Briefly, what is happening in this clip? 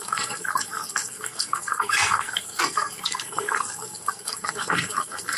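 Chicken curry bubbling and popping as it simmers in a steel kadai, a dense crackle of small bursts.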